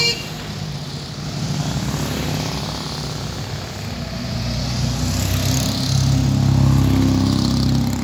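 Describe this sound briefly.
A line of small cars, classic Fiat 500s among them, driving past one after another.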